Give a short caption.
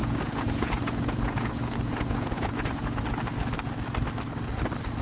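Harley-Davidson motorcycle's V-twin engine running steadily, its pitch holding even without revving.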